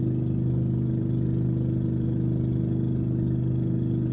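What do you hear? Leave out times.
Outrigger bangka boat's engine running steadily under way, a constant low drone.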